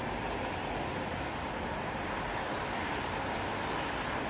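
Steady noise of highway traffic on wet pavement, tyre noise and engines blended with rain into one even wash.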